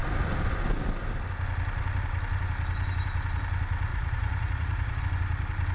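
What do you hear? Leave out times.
BMW F750GS parallel-twin motorcycle being ridden: engine and heavy wind rush at road speed.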